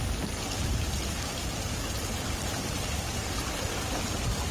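Steady hiss of moving pool water, like light rain, with an uneven low rumble of wind on the microphone underneath.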